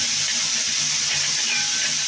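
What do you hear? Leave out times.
Chopped vegetables sizzling in hot oil in a wide metal uruli as they are stir-fried, with a spatula scraping and knocking against the pan about a dozen times at irregular intervals, several knocks ringing briefly.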